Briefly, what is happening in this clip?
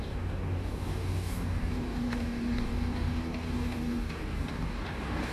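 Car engine and road noise heard from inside the cabin as it drives slowly.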